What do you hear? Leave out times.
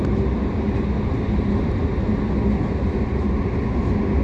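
Steady low rumble and hum of a moving vehicle, with a few faint clicks.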